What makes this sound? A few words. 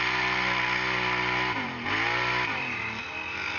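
ATV engine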